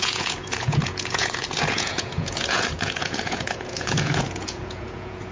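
Crinkling of a Pokémon trading card booster pack's foil wrapper as hands tear it open and handle it, in quick crackles that stop about four and a half seconds in.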